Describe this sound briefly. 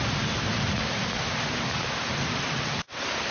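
Heavy rain pouring steadily with thunder rolling through it. Deep rumbles come in the first stretch.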